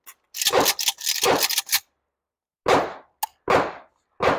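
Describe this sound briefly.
AK-pattern rifle in 7.62×39 firing, very loud: a single shot.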